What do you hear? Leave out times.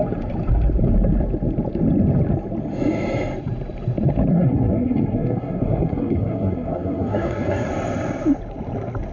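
Scuba diver breathing through a regulator underwater.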